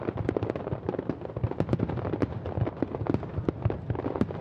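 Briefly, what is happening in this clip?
Aerial fireworks bursting in dense, rapid succession.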